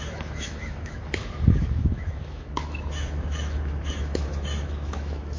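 A crow cawing over and over, short calls in quick succession, over the sharp pops of tennis balls struck by racquets in a rally, about one and a half seconds apart. A low thump about one and a half seconds in is the loudest sound.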